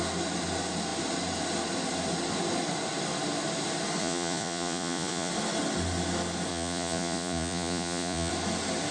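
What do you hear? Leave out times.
Steady hiss of steam escaping from a standing steam locomotive, with low humming tones that come and go underneath.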